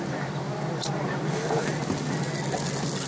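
A lighter clicks once, about half a second in, and then a faint steady hiss follows as its flame plays on a spiny cactus fruit to burn off the thorns.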